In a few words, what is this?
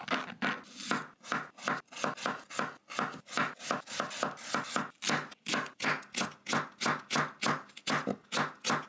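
knife chopping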